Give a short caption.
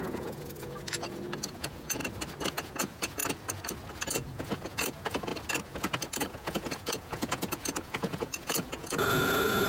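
A metal lathe runs with a steady hum.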